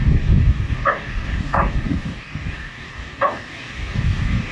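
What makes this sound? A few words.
dog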